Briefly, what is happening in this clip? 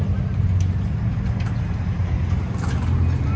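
Low, steady rumble of street traffic, with cars on the road.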